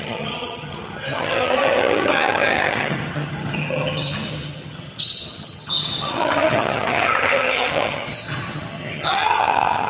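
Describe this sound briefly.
Live game sound of an indoor basketball game: players shouting and calling out over the ball bouncing on the court.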